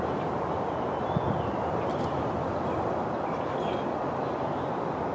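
Steady outdoor background noise, with a few faint, short bird chirps about two and three and a half seconds in.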